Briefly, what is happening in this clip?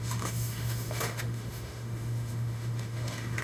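Glossy pages of a thick printed brochure being handled and turned by hand: faint paper rustles and a few light taps.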